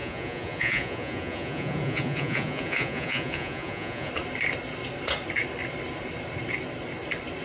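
Tarot cards being handled, with a handful of light, irregular clicks and taps as the cards are moved and laid down.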